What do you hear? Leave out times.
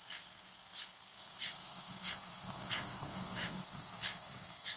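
Kapalbhati breathing.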